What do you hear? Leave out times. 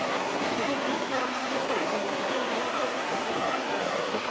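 Two JR Hokkaido electric multiple-unit trains running past, one after the other. A coupled 721 series and 731 series set passes first.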